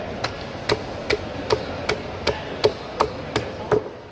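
Large knife chopping a whole fish crosswise into steaks, each stroke ending in a sharp knock on the cutting block. Ten evenly spaced chops, about two and a half a second, stopping shortly before the end.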